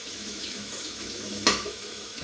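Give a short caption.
A kitchen tap running into a stainless-steel sink while a plate is washed.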